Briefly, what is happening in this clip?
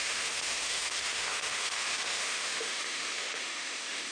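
Chopped green bell pepper and coriander sizzling in hot oil in a stainless steel pot, stirred with a wooden spoon. The sizzle is a steady hiss that slowly dies down as the vegetables take up the heat, with a few light knocks of the spoon.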